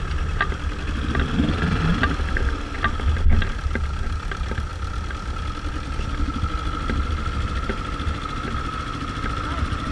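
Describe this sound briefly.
A small boat's motor runs with a steady whine over a low rumble, as the dinghy moves across the water. Sharp knocks and thumps come several times.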